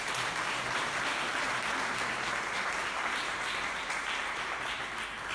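Audience applauding: many hands clapping together in a steady patter that eases a little near the end.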